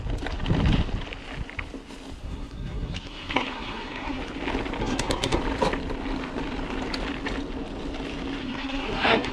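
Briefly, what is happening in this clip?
Bicycle riding over a loose gravel track: tyres crunching on stones and the bike rattling over the bumps.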